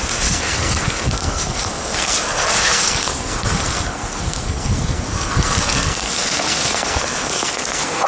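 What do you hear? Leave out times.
Soft, irregular crunching and shuffling of a child moving through deep snow: crawling, getting up and trudging in snow boots.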